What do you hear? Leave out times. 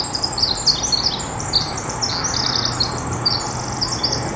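Pacific wren singing.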